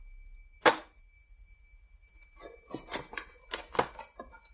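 Cardboard snack-cake box being pulled open by hand: a single sharp click about a second in, then a run of scratchy tearing and rubbing strokes from the flap through the second half.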